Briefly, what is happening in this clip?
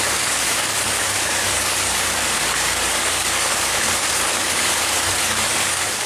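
Heavy downpour of rain falling steadily.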